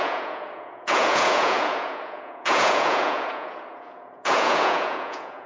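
Three gunshots fired at a steady pace, about one and a half seconds apart, each ringing out in a long echo off the concrete walls of an indoor shooting range.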